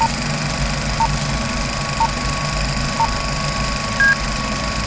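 Film-leader countdown beeps: a short beep once a second, four times, then a higher, slightly longer beep about four seconds in. They sound over a low, steady mechanical rumble like a running film projector.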